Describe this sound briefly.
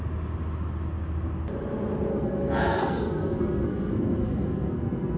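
Fishing line being handled by hand while the rig is retied after a break-off.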